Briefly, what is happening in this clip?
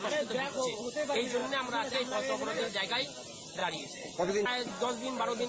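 Speech: a person talking continuously over a steady hiss.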